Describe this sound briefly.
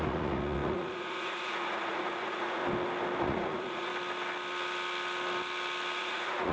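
Light aircraft's engine and propeller running at a steady cruise note in flight.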